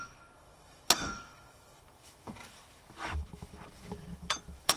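Metal-on-metal strikes on a 1-7/16-inch wrench, tightening the fan clutch nut onto the water pump shaft. Two sharp, ringing blows come about a second in and near the end, with a few lighter clanks between.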